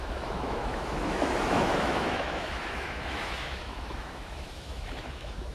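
Sea waves washing on the shore, one swell of surf building to its loudest about one and a half seconds in and easing off, with a low wind rumble on the microphone.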